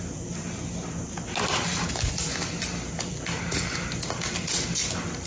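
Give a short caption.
Rustling, crinkling and tearing of packaging as a Pokémon trading card pack is pulled from a Happy Meal box and torn open, with light clicks of the cards being handled. The sounds come in many short, irregular crackles and ticks.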